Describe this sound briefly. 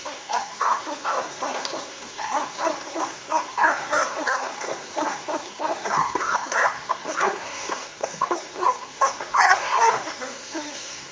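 Nine-day-old Czechoslovakian wolfdog puppies whimpering and squeaking in many short, quick calls.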